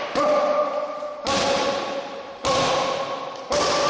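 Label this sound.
punch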